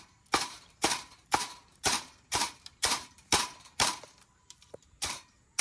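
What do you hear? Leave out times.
Chopping with a knife on a board.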